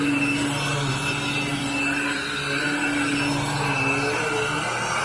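Orange upright vacuum cleaner running on carpet, a steady motor hum and rushing air; its pitch wavers a little about three and a half to four and a half seconds in as it is pushed over the carpet. This is pre-vacuuming: dry soil being pulled out of the carpet before it is cleaned.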